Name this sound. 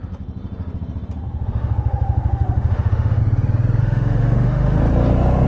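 motorcycle engine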